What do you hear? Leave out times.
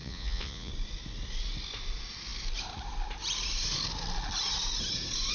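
1/8-scale RC buggy with a 4S brushless motor driving on concrete: the motor whine rises and falls with the throttle, over the hiss of its tape-wrapped off-road tyres on the pavement.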